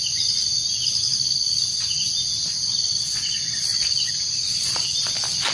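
Steady high-pitched chorus of insects such as crickets, with a few soft footsteps through grass near the end and one sharp tap, the loudest sound, just before the end.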